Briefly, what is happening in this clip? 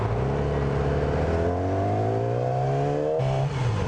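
Sport motorcycle engine heard from the rider's seat: running at low revs.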